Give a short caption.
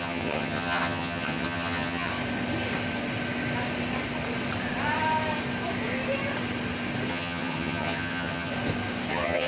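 Durian husks being handled and pried open with a knife over plastic tubs: scattered sharp clicks and knocks. A steady machine hum runs underneath, and faint voices can be heard in the background.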